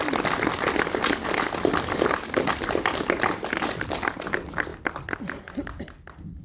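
Audience applauding in a cinema hall, the clapping thinning out and dying away over the last couple of seconds.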